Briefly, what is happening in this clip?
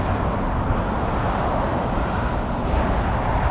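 Steady noise of multi-lane motorway traffic, cars and vans passing below at speed.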